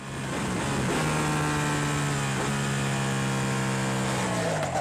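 Ducati 899 Panigale's V-twin engine running hard at high revs, heard onboard over wind rush. The note holds steady with brief breaks about one and two and a half seconds in, then the pitch falls away near the end as the throttle closes.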